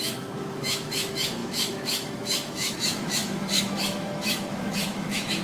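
Birds squawking in a quick, uneven run of short harsh calls, two to four a second.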